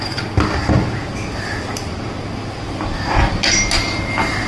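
Handling noise from a cardboard product box being turned over in the hands: a few light knocks and rubs, a pair about a second in and a cluster at about three and a half to four and a half seconds in.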